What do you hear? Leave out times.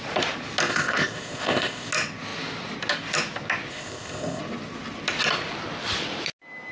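Small metal hand tools, a 7 mm open-end wrench and a flat screwdriver, clicking and clinking irregularly against the nuts and metal hub of a variable-pitch propeller as the nuts are tightened.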